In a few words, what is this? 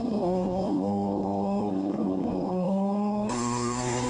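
motorcycle engine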